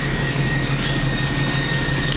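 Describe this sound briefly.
Lifted truck's engine running while driving slowly, heard from inside the cab.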